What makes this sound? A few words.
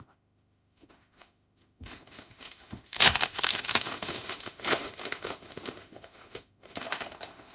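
card pack wrapper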